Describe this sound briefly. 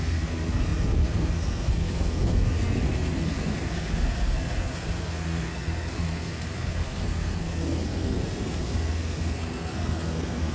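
Heavy rain with rolling thunder.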